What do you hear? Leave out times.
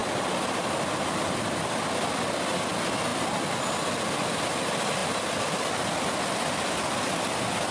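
Water pouring over a reservoir's concrete spillway and rushing down the channel below it, a loud, steady, unbroken rush of noise.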